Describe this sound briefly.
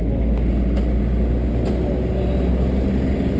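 Car driving along a city street: engine running and road noise.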